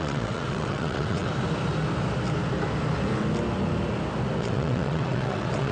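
Motorcycle riding in slow town traffic, heard from the rider's own bike: its engine running steadily under wind and road noise, with other motorcycles and cars around.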